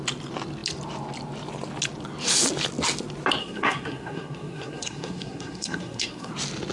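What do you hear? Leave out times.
Close-miked eating sounds: biting kernels off a cob of boiled corn and chewing, a string of short sharp bites and crunches.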